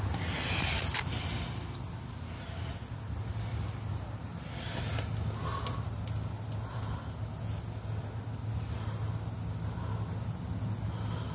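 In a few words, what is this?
hand tools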